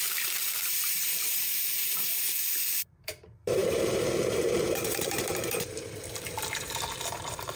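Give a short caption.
Water running steadily, broken by abrupt cuts.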